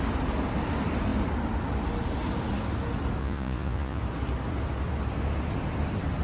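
Steady hum of road traffic on a city street.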